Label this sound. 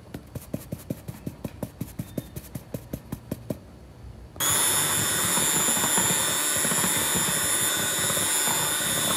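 hand mixer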